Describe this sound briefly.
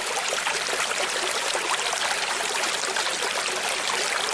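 Steady running water, like a brook: an even, unbroken rushing hiss with almost no low rumble.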